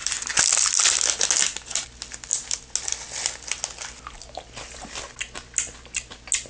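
Snack packaging being opened: a cardboard box and a small plastic bag crinkling in the hands. A dense rustle comes about half a second in, followed by scattered crinkles and clicks.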